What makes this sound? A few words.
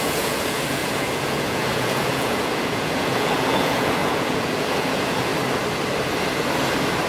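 passenger train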